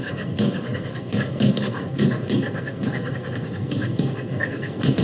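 Stylus tapping and scratching on a tablet screen during handwriting: a string of irregular sharp taps, two or three a second, with light scratching between them.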